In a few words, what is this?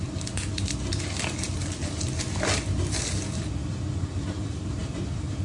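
packaging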